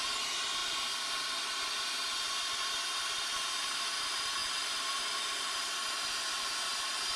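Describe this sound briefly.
Air-acetylene brazing torch flame hissing steadily on a copper refrigerant line joint.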